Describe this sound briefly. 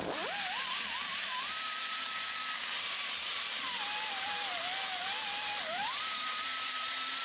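Die grinder running a grinding stone against the valve seat edge of an aluminium Ford 2.0 cylinder head: a steady whine over hiss, its pitch wavering as the stone works the metal.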